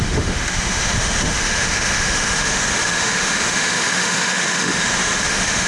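Chevrolet Silverado's 5.3-litre V8 idling with the hood open, a brief low thump at the start, then a steady run with a light, quick tick from the top of the engine. This is the lifter or valve tick common to these 5.3 engines, which the owner considers a normal noise and nothing to worry about.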